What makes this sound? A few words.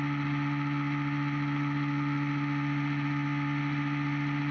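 motorcycle engine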